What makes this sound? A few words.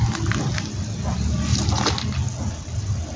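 cat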